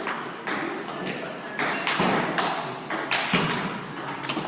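Table tennis rally: a celluloid ball clicking sharply on bats and bouncing on the table, several hits a second at an uneven pace, with voices murmuring behind.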